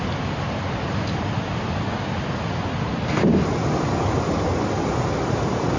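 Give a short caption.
Steady rushing of river water over rocks and a small falls, an even noise with no let-up.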